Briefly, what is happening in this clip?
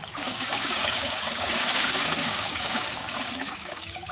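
Water poured from a clay pot over a person's head, splashing down into a shallow pool of water.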